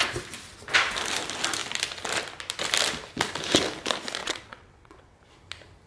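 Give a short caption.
Packaging being crinkled and handled as items are unwrapped.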